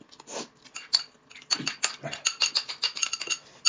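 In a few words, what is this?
chopsticks and bowl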